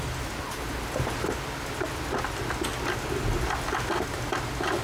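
Irregular crackling and clicking of plastic packaging being handled: a plastic ribbon held by a sticker is being taken off a deck of oracle cards.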